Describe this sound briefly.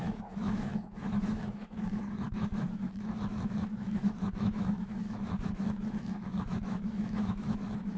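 Natural fingernails scratching fast and hard on a foam microphone windscreen: a dense, unbroken rough scratching with a strong deep rumble.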